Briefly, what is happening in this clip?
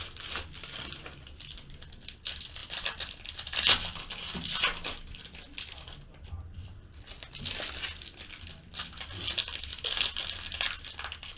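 Foil wrappers of Panini Select Football card packs crinkling and tearing as hands rip them open and peel them apart: a run of sharp crackles with short lulls.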